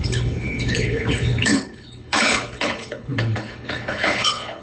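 Metal chopsticks and spoons clinking against ceramic bowls and a metal tray during a meal, with several sharp clinks in the second half.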